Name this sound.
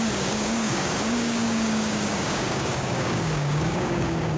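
motorbike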